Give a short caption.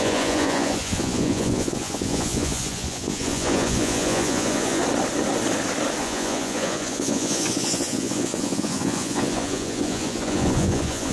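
Wind rushing over a moving microphone, mixed with the hiss of skis sliding over snow, rising and falling in swells.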